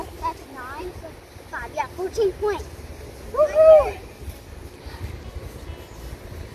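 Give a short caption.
Girls' voices in short exclamations and scattered words.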